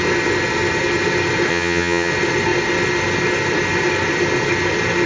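Three-phase spindle motor on a Hitachi WJ200 variable-frequency drive running steadily at 30 Hz, turning the belt-driven mill spindle at roughly 1,500–1,600 RPM. It makes an even hum and whine over a rush of air from the motor's fan, with no change in speed.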